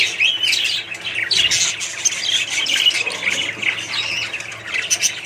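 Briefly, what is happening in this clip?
A flock of budgerigars chattering: many short chirps and warbles overlapping without a break.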